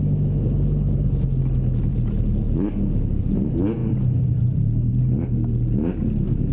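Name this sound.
car engine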